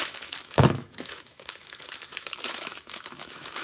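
Packaging of a Funko mystery mini crinkling and tearing as it is opened by hand. There is a sharp crackle at the start and another about a second in, then smaller crackles.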